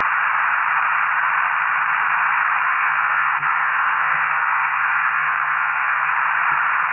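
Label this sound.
radio receiver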